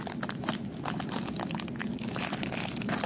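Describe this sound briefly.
Plastic wrapper of a 1990 Score football card pack being torn open and peeled off the cards.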